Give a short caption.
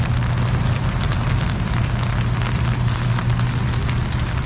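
Steady rain falling, with a continuous low rumble underneath.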